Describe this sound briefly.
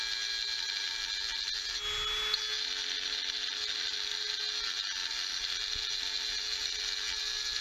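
Dremel rotary tool with an eighth-inch ball-nose carbide end mill running at high speed, a steady high whine, as it grinds out a crack in a two-stroke dirt-bike crankcase half to cut a channel for a weld. A few short scrapes break in as the bit bites.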